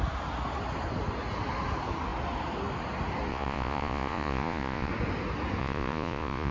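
Steady city traffic noise, an even rushing hum with no distinct events. A single low thump comes just after the start.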